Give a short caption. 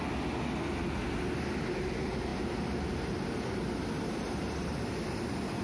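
Electric locomotive and its passenger coaches rolling slowly past close by as the train pulls out.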